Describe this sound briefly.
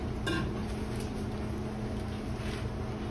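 Bakery kitchen ambience: a steady machine hum, broken now and then by single knocks.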